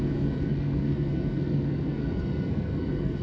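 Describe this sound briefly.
Jet airliner's engines heard from inside the cabin while taxiing: a steady rumble with a low hum and a faint high whine.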